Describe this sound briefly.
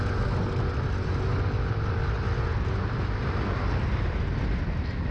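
Motor scooter riding through road traffic: steady wind rushing on the microphone over engine and tyre noise.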